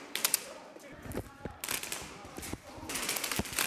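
Airsoft rifle firing a few quick shots, sharp cracks that are loudest in the first half second, with more scattered shots and clatter as the player moves.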